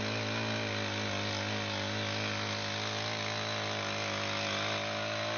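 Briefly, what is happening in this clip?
Small Honda GX35 four-stroke engine of a CY50 folding mini tiller running steadily.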